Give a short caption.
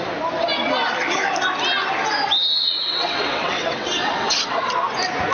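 Busy wrestling-hall ambience.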